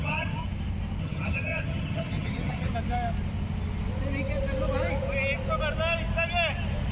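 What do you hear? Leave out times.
Players' voices talking and calling out at a distance across the pitch, over a steady low rumble.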